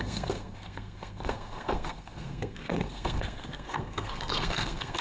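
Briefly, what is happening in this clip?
A cardboard trading-card deck box being cut open with small scissors and handled: irregular clicks, taps and scrapes of scissors and cardboard.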